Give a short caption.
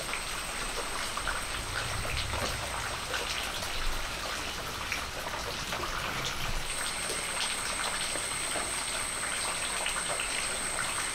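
Herbal coffee boiling in a clay pot over a wood fire: dense, irregular bubbling and popping.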